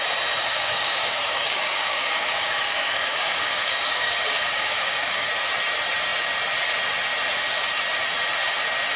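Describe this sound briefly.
Hand-held hair dryer running steadily: an even, unbroken rush of blown air with a thin steady high whine.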